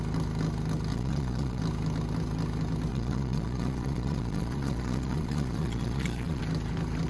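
Engine of a portable fire pump running steadily at an even pitch, with no change in speed. A few faint clatters come near the end.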